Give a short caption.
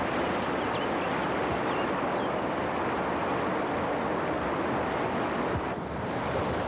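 Fast river water rushing steadily over a rocky riffle.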